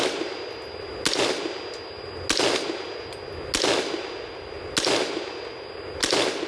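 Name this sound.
rifle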